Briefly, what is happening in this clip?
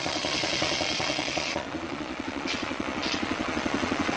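Engine-driven circular saw ripping a waru log lengthwise. The engine runs steadily with a fast pulse, under the hiss of the blade cutting through the wood.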